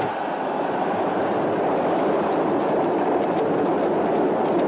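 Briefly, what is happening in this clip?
Chariot race on a film soundtrack: the steady, dense din of galloping horse teams and chariot wheels on the arena track.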